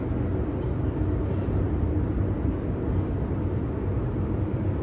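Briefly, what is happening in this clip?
MTR M-train in motion, heard from inside the car: a loud, steady rumble of wheels on rail and running gear.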